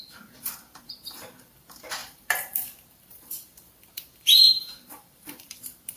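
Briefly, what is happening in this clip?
Canary chirping.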